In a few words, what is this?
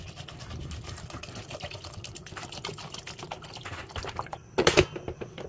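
water pouring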